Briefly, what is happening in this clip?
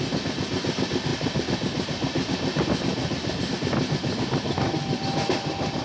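Wheels of a moving LHB passenger coach rolling over the track, heard from aboard the train: a steady, fast clickety-clack.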